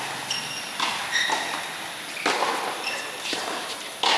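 Tennis rally on a hard court: four racket strikes on the ball about one to two seconds apart, the loudest near the end, with short high squeaks of shoes on the court between them.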